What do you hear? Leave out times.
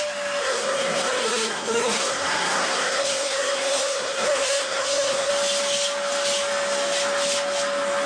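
Vacuum cleaner switched on, its motor whine rising quickly to a steady pitch over a loud suction hiss as it draws concrete dust out of a drilled hole.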